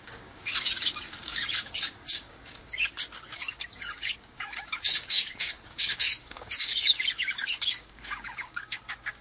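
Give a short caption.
Budgerigars chattering: a fast, continuous warble of chirps and squawks, the courtship chatter of budgies in breeding condition.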